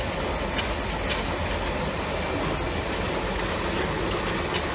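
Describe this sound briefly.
Running noise of a train heard from inside a passenger car: a loud, broad rattle with a few sharp rail clicks.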